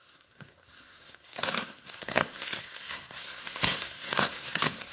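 Plastic packing wrap crinkling and tearing as hands pull it open inside a cardboard box. Irregular crackles that start about one and a half seconds in and go on unevenly.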